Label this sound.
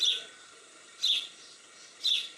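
songbird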